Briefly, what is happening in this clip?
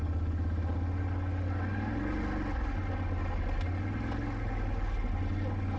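Can-Am ATV engine running steadily under the rider on a trail ride.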